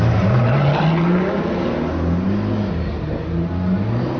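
Supercar engines running at low revs and light throttle, the engine note wavering up and down with small blips. A Pagani Huayra rolls past close by, then a McLaren P1 GTR approaches.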